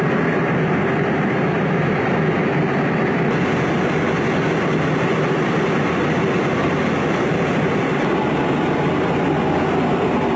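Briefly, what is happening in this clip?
Jet aircraft engine noise on the ramp.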